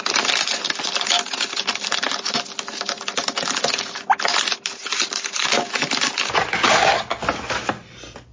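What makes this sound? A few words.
paper bag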